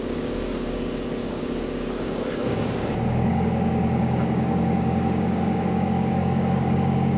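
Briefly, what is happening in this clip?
Chevrolet C8 Corvette Stingray's 6.2-litre V8 running through a custom-fabricated Aero performance exhaust.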